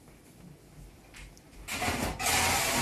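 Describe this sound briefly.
Built-in kitchen oven being worked: a brief knock.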